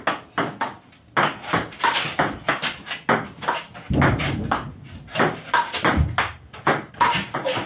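Table tennis rally: the ball clicks back and forth off the paddles and the table in quick succession, with a few duller thumps among the clicks. The clicking stops near the end as the point finishes.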